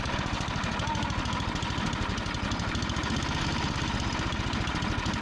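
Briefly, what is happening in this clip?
A Tecumseh Snow King single-cylinder four-stroke snowblower engine catches on a pull of its repaired recoil starter and runs.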